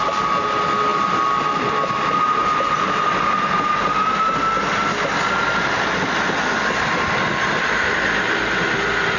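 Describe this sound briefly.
A train at a station platform, with a whining tone over its rumble that dips in pitch, holds steady for a while.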